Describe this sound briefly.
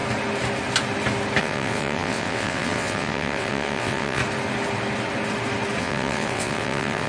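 Rice frying in a pan: a steady sizzle over a faint hum.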